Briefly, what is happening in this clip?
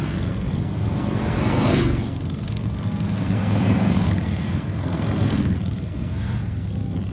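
A long line of motorcycles, mostly large touring bikes, riding past one after another with their engines rumbling.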